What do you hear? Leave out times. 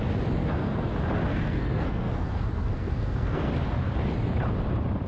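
Wind rushing over a head-mounted action camera's microphone as a downhill mountain bike rides fast down a dirt forest trail, with tyre noise on the dirt and a few brief rattles from the bike.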